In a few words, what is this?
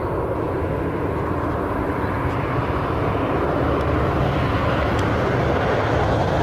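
vehicle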